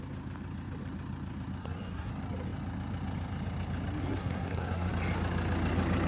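Vehicle engine running steadily with a low hum, growing gradually louder, then cutting off suddenly near the end.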